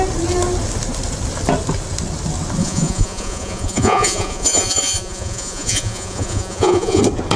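Chopped vegetables sizzling in a nonstick wok, stirred and scraped with a wooden spatula at first, then frying on their own. A brief high squeal sounds about five seconds in.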